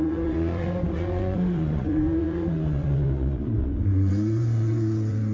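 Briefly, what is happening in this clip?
Ford Festiva's small engine revving up and down several times as the stripped race car drives off.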